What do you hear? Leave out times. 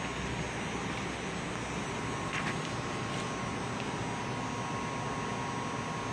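Steady background hum and hiss of a repair shop.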